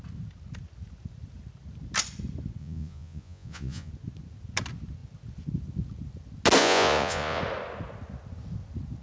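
A few sharp metallic clicks from handling the 5.56 AR-15 pistol, then a single loud rifle shot about six and a half seconds in that echoes away over a couple of seconds, with one more click just after it.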